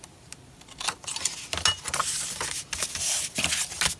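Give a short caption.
Paper rustling and rubbing as small taped paper strips are pressed onto a card front and the card stock is picked up and moved about, with a few sharp taps and clicks in between.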